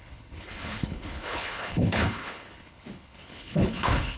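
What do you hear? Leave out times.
Scattered knocks and thumps from an interior door being opened and pushed.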